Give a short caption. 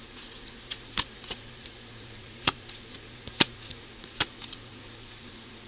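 Tarot cards being dealt and laid down one at a time on a wooden tabletop: irregular light taps and card flicks.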